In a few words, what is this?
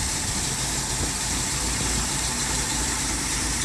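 truck engine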